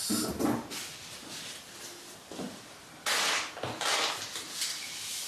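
Close handling noises of cleaning rubber plant leaves with a cloth: soft rustles and rubs, with one sudden louder swish about three seconds in.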